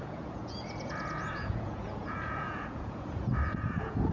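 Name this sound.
crow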